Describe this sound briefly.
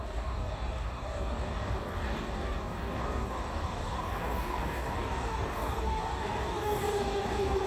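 Washington Metro Red Line subway trains pulling into underground stations.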